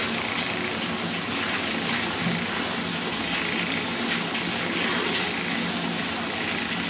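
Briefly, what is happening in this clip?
Steady hiss of background noise with a few faint, short clicks.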